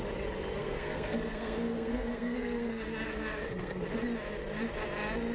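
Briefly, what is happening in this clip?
Peugeot 306 Maxi kit car's engine heard from inside the cabin at full rally pace. The note climbs and falls over and over, with quick drops between rises as the driver changes gear and lifts for corners.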